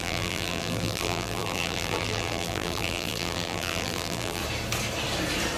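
Soft handling noise as wet cheese curd is scooped and pressed into cheesecloth on a stainless steel table, with a few faint taps, over a steady background hiss.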